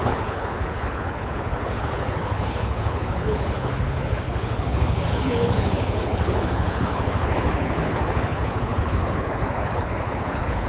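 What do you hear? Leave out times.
Road traffic on a wide multi-lane city avenue.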